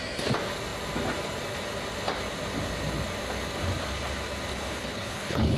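Ecofill HT1 aseptic bag filler running while a large bag fills with liquid: a steady hissing rush, with a few sharp clicks, the loudest near the end.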